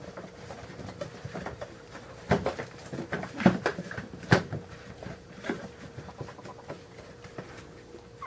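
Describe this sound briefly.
Newborn Carolina Dog puppies whimpering while the mother dog noses and licks them.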